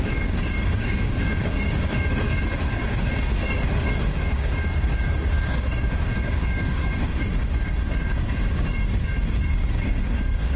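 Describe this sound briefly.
Freight cars of a mixed freight train (boxcars, tank cars and covered hoppers) rolling past, loud and steady, with a steady high tone running above the rolling noise.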